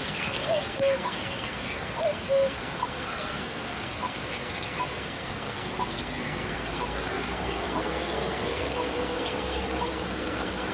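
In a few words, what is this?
animal call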